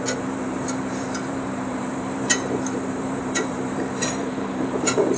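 Scattered light metal clicks and clinks, a handful over several seconds, as the small oil cooling jets and their banjo bolts are handled and fitted into the engine block, over a steady low hum.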